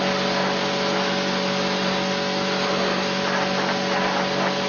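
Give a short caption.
A motor in car-cleaning equipment running steadily for the whole stretch: a constant hum of fixed tones under a loud, even rushing hiss.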